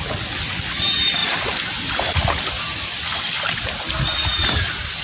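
Shallow pond water sloshing softly as a man wades through it in short irregular splashes. A short high animal call sounds twice, about a second in and again near the end.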